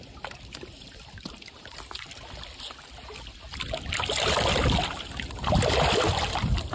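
Water splashing in two short bursts, about three and a half and five and a half seconds in, as a mirror carp is released back into the pond.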